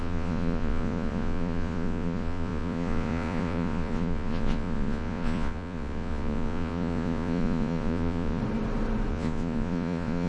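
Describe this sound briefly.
Snowblower engine running steadily at a constant speed while the driveway is cleared of snow.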